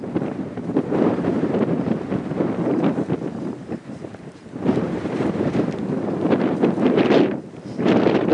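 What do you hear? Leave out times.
Wind gusting over the microphone in uneven rushes.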